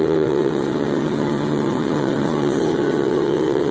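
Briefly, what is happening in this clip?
Polaris RZR side-by-side's engine running while the RZR drives on a gravel road.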